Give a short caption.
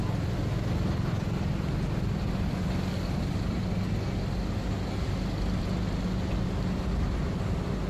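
Tour bus engine running with a steady low hum and rumble, heard from on board, mixed with surrounding city traffic noise.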